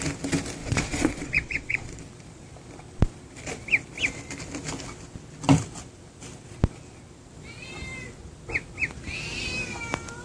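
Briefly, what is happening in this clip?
Two-day-old duckling peeping: short high peeps, often several in quick succession.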